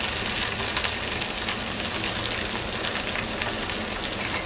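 Marinated boneless chicken pieces deep-frying in hot oil in an iron kadai on a low gas flame: a steady sizzle with constant fine crackling.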